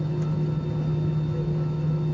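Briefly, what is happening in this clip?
Cabin noise inside a taxiing Airbus A320-214: its CFM56 jet engines running at taxi power give a loud, steady drone with a constant hum.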